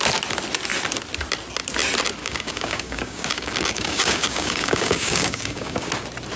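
Plastic and paper shopping bags rustling and crinkling as they are handled, in irregular crackles that grow louder midway and again near the end.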